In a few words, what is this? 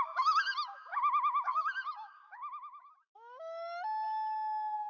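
animal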